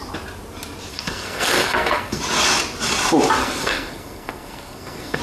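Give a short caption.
Wooden spoon stirring a thick, grainy sugar mixture in a stainless steel pot, scraping against the sides and bottom in uneven strokes with short pauses between them.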